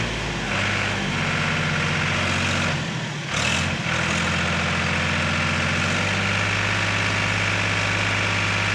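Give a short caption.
Powertrac 439 DS tractor's diesel engine running steadily under load while the hydraulic tipper raises the loaded trailer bed.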